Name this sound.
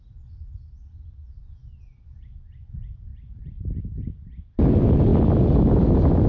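wind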